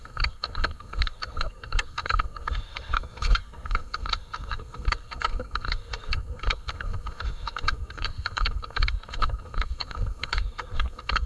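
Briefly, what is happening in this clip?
Steady footfalls of a trail runner on a mountain path, heard through a body-worn camera as a regular rhythm of dull thumps with sharp clicks of feet, and possibly pole tips, on stony ground.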